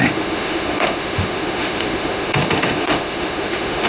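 Computer keyboard keys pressed: a quick double click about a second in, then a fast run of about five keystrokes and a last one a moment later.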